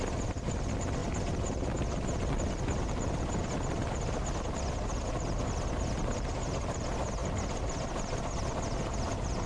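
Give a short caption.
Helicopter in flight heard from aboard: the rotor and engine run steadily, with a fast, even rotor chop.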